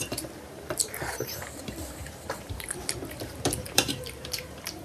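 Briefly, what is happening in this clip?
Fingers scraping and scooping rice and rajma gravy across a stainless steel plate, close to the microphone, with many irregular sharp clicks and taps of fingertips and nails on the metal.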